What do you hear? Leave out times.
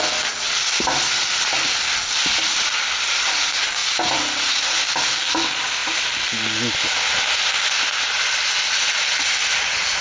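Vegetables stir-frying in a wok over a wood fire, sizzling steadily.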